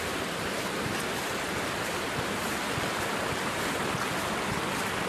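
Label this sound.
river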